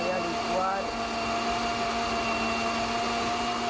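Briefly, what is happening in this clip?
Osterizer countertop blender motor running, blending chunks of chayote, red onion and garlic in water into a home remedy. It runs at a steady, unchanging pitch throughout.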